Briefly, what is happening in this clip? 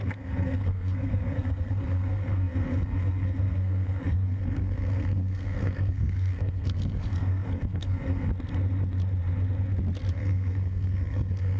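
Heavy, steady wind rumble on a bike-mounted action camera's microphone while riding in a road-race pack at about 20–25 mph.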